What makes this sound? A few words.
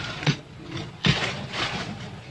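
digging bar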